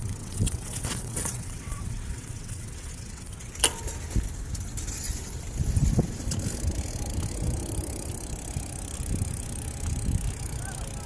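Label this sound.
ambience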